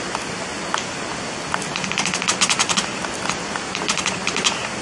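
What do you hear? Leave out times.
Irregular clusters of quick, light clicks and taps, over a faint steady hum.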